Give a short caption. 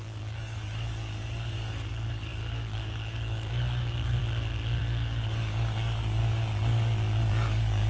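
A fly buzzing.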